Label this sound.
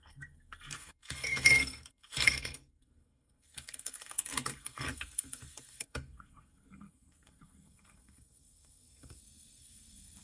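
ice in glass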